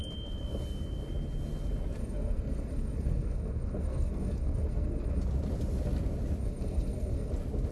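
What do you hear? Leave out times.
Kia Mohave SUV driving slowly on a gravel forest road, heard from inside the cabin: a steady low rumble of engine and tyres on the loose surface.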